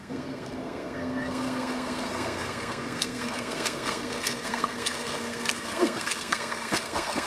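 A swimmer churning the water of a canal at front crawl, arms slapping the surface over and over, with a continuous wash of splashing. A faint steady hum sits under the splashing in the first few seconds.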